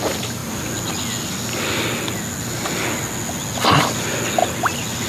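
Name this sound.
dog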